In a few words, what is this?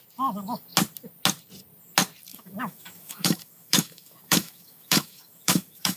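wood chopping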